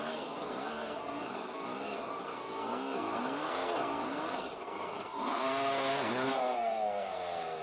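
Dirt bike engine revving up and down as the bike rides through sand. About five and a half seconds in there is a louder rush with the revs high, and then the engine note falls away steadily as the bike goes down in the sand.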